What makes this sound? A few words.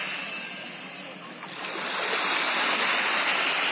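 waves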